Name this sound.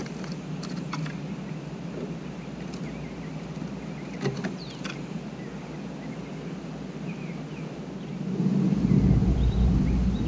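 wind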